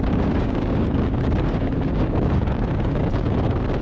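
Harley-Davidson Electra Glide's V-twin engine running steadily at highway cruising speed, about 140 km/h, mixed with wind rushing over the microphone.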